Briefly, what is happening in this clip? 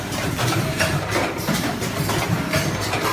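C21DX ultrasonic pyramid tea bag packing machine running alongside other packing machines: a dense, continuous mechanical clatter of rapid clicks over a steady low hum.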